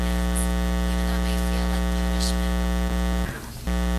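Steady electrical mains hum with a buzz of many even overtones. It drops out for a split second about three and a half seconds in, then returns.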